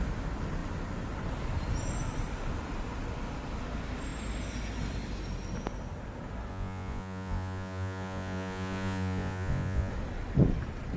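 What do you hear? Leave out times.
City street traffic: a steady rumble of cars driving past.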